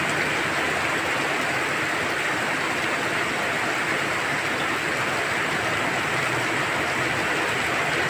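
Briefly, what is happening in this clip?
Heavy rain pouring steadily, a dense, even hiss of drops splashing on a garden pond's surface and on the surrounding stone and plants.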